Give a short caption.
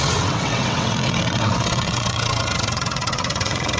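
Swaraj 744 FE tractor's three-cylinder diesel engine running as it pulls a fully loaded mud trolley away, its engine note shifting a few times as it moves off.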